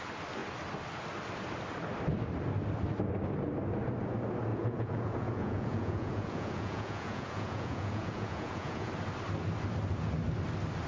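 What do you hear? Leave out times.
Steady rain falling in a tropical thunderstorm.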